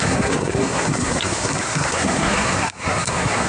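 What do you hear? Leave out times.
Gusty wind buffeting the microphone in an uneven rush that swells and eases.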